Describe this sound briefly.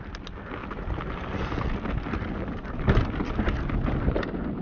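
Cube Stereo Hybrid 160 electric mountain bike riding a rough trail: tyres rumbling over the ground and the bike rattling, with frequent sharp knocks.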